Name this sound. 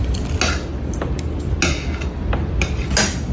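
cutlery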